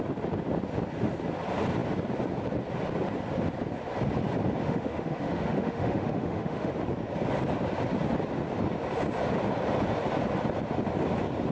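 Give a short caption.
Diesel-hauled passenger train running along the track, heard from an open coach window: a steady rumble of wheels on rails mixed with rushing air, with a sharp clack now and then and a few faint high squeals from the wheels on the curve.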